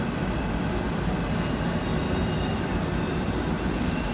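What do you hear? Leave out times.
Freight train cars rolling past a grade crossing: a steady rumble and clatter of steel wheels on the rails, with faint high wheel squeals now and then.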